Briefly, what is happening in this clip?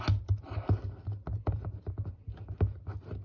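Fluffy slime being squished and pressed by hand into a small plastic jar, giving a run of irregular small pops, clicks and crackles.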